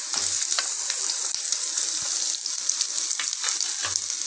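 Sliced onions sizzling in a little hot oil in a kadai: a steady hiss with scattered light clicks and a few soft low thuds from the pan.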